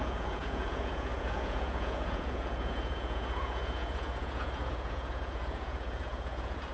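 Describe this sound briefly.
Class 20 diesel shunting locomotive propelling a rake of loaded PCA cement wagons slowly.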